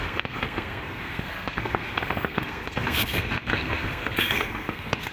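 Aerial firework shells bursting one after another in quick succession: a steady run of low booms mixed with crackle.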